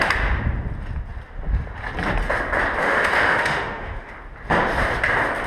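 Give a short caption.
Paintball markers firing fast strings of shots.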